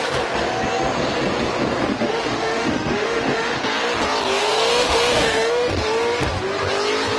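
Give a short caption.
Supercharged V8 of an HSV E Series Clubsport held at high revs through a burnout, its note wavering up and down, over the hiss and squeal of the spinning rear tyres.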